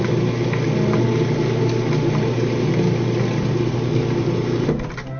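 Food processor with an S-shaped blade running steadily, chopping a thick basil pesto mix; the motor cuts off about four and a half seconds in.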